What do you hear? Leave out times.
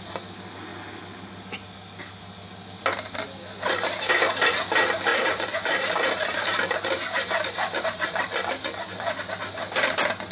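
Metal spoon scraping and clattering against an aluminium frying pan as julienned butternut squash is stirred and tossed, over a steady hiss from the hot pan.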